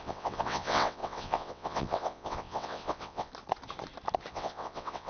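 Hoofbeats of several horses moving along a dirt and grass track, a quick, irregular run of sharp strikes.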